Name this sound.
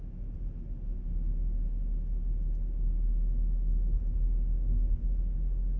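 car interior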